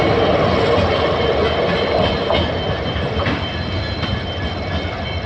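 Passenger coaches of an Indian Railways express rolling over the rails, fading steadily as the tail of the train pulls away. A few sharp clacks over rail joints come about halfway through, over a faint high ringing.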